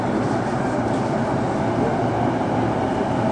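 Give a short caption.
Inside a Keihin-Tōhoku Line commuter train car, the steady running noise of wheels and motors as the train rolls along the platform.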